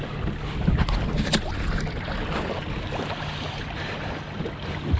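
Wind buffeting the microphone over water noise from a kayak on a lake, with a faint steady low hum and two sharp clicks a little after the first second.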